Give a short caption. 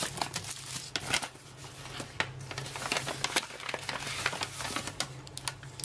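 Paper wrapping crinkling and rustling as it is unfolded by hand, with frequent small clicks and taps as the contents are handled.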